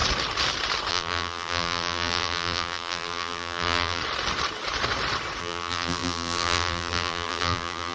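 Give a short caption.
Passenger train running, heard from on board a coach.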